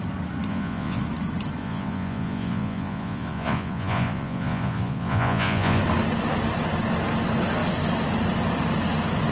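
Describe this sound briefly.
Diesel engine of heavy construction machinery running steadily.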